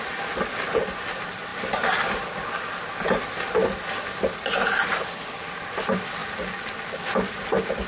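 Metal spoon stirring vermicelli and vegetables in a metal cooking pot, its edge scraping and knocking against the pot at irregular moments over a steady low sizzle.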